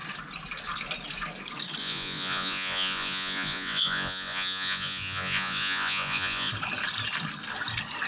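Water pouring from a plastic jerry can into a tractor's radiator filler neck: a steady splashing trickle that grows slowly louder, with one brief click partway through.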